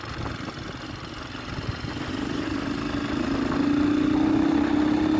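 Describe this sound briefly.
Small vehicle engine running while riding along a road, with steady wind and road rush.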